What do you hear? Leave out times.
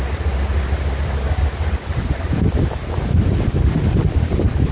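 Sea wind buffeting the microphone with a steady low rumble.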